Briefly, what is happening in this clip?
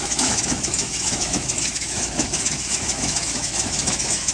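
Tractor-drawn Maschio Pitagora small square baler at work, running steadily with a dense mechanical clatter over the drone of the tractor's engine.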